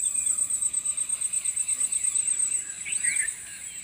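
Insects chirping in a steady, rapid high-pitched trill, with a few short bird chirps about three seconds in.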